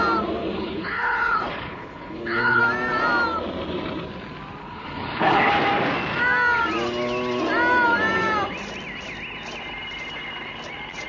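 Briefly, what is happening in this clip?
Giant-monster cries from a 1960s kaiju film soundtrack: repeated high, screeching calls that bend up and down in pitch.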